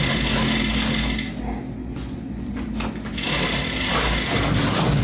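Handling noise: a plastic bag and a paper manual rustling as they are picked up and set down on a table top, with small knocks. The rustling comes and goes, quieter in the middle.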